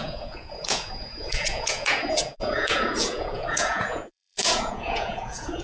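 Irregular sharp clicks and taps, about a dozen, over a faint background hiss, with a brief dropout to silence about four seconds in.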